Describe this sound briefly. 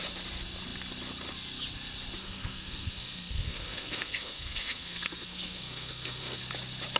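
West Highland White Terrier puppies play-fighting.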